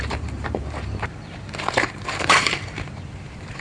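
A fastpitch softball bat striking a pitched ball once on a power slap swing, a sharp crack about two and a half seconds in, with a few lighter scuffs of the hitter's steps on the infield dirt just before it.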